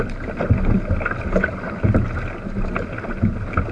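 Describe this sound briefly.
Sprint kayak being paddled hard, heard from a camera on the bow: water rushing, spray and wind buffet the microphone, and paddle blades strike the water over and over.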